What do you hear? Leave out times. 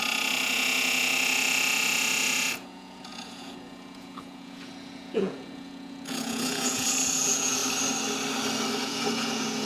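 Wood lathe spinning a small wooden snowman blank with a steady hum, while a gouge cuts the neck in several passes of scraping, hissing shaving noise.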